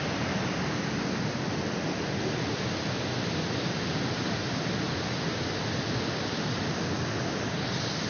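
Steady rushing of a waterfall's falling water, fading out near the end.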